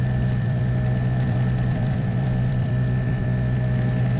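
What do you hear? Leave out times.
Small engine of a ride-on motor vehicle running at a steady pitch as it is driven along.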